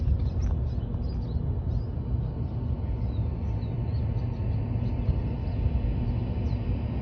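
Small birds chirping in short, scattered high calls over a steady low rumble of outdoor background noise. Near the end the sound cuts abruptly to a louder, denser steady noise.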